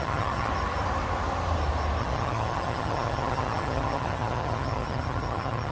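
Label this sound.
cricket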